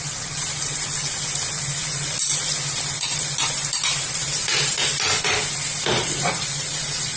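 Tomato sauce sizzling in a non-stick frying pan on a gas hob as diced raw chicken breast is spooned in from a bowl, with a metal spoon clicking and scraping against the bowl and pan while the chicken is stirred in.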